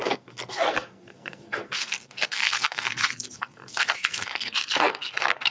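Black 260 latex modelling balloon being twisted and worked between the fingers, the latex rubbing and crackling in a dense run of short scrapes.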